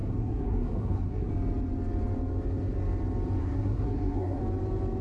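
Chevrolet Cruze touring car's engine running under racing load, heard from inside the cabin: a loud, steady engine note that holds an even pitch.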